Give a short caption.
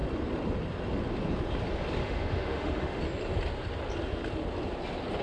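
Steady rumble of street traffic and rolling, wind-buffeted riding noise heard while following a fixed-gear racer through city streets.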